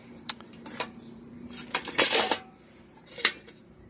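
Swedish military mess kit being handled and taken apart: a few short metal clicks and clanks, with a louder scraping rattle about two seconds in as the black perforated stove windscreen is lifted off the pot.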